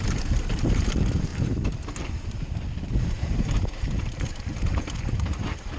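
Wind buffeting the microphone over the rumble of downhill mountain bike tyres on a rough dirt trail, with sharp clicks and rattles from the bike. The noise eases off near the end as the bike slows.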